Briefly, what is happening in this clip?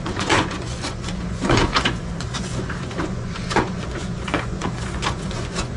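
Plastic outer cabinet of a dehumidifier being worked loose and pulled off its chassis.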